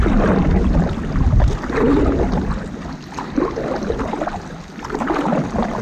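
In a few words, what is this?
paddle strokes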